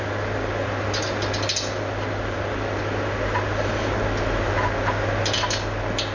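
Light metallic clicks and clinks from hands fitting a bolt into a metal dining-chair frame, a cluster about a second in and another near the end, over a steady low hum.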